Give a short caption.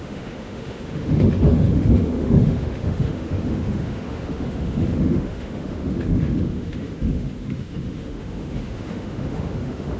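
Steady heavy rain on a corrugated metal roof, with rolls of thunder rumbling low underneath.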